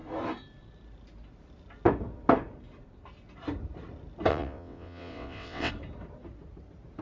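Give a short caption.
Aluminium extrusion profiles of a machine frame being handled and fitted together on a wooden workbench: irregular sharp knocks and metallic clacks, about a dozen, each with a short ring.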